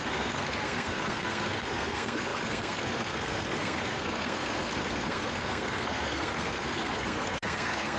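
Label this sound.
stream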